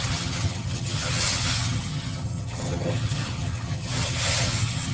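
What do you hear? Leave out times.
Pine cleaner being poured onto a sponge.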